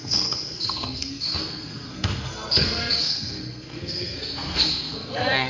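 Basketball game on a gym court: sneakers squeaking on the floor again and again as players cut and stop, and a basketball bouncing, with two loud thuds about halfway through. All of it echoes in the large hall.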